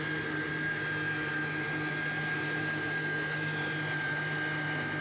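Yamaha VX110 WaveRunner's four-stroke engine running steadily under load, with a constant high whine over the engine note, on a load test of the cleaned-out cooling system. It runs quiet for a watercraft.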